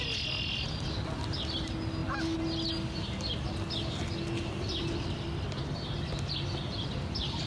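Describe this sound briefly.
Marsh birds calling, a steady run of short high chirps repeated over and over, with an occasional lower honk from geese on the water, over a steady low rumble.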